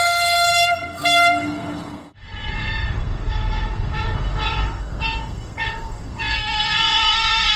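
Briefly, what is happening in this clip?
Vietnam Railways diesel locomotive air horns sounding a chord in a series of long blasts with short breaks.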